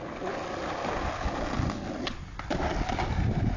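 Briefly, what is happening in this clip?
Skateboard wheels rolling on asphalt, with several sharp clacks of the board striking the pavement.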